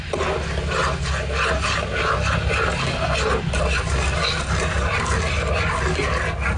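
Metal spoon stirring a thin sauce in a nonstick frying pan, scraping against the bottom of the pan in quick, irregular strokes.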